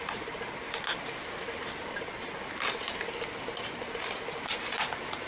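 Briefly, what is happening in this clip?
Origami paper being folded and creased by hand.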